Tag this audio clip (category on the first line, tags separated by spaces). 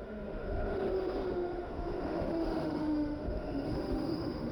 Sound effects > Vehicles
tramway transportation vehicle